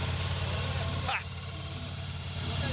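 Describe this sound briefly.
Ducati Multistrada V4's V4 engine running at idle.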